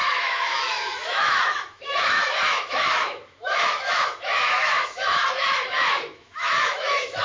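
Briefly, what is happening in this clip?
A team of boys about ten years old shouting together in loud bursts with short breaks.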